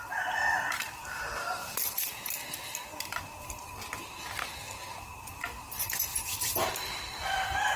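A rooster crowing twice, once near the start and again near the end, with scattered sharp clicks and taps in between.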